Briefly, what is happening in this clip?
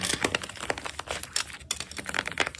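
Hands squeezing, pulling apart and kneading slime and soft clay, making crackling, crinkling and tearing sounds.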